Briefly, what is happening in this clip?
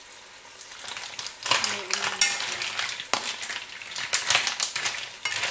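Mussels sizzling faintly in a nonstick wok, a steady hiss.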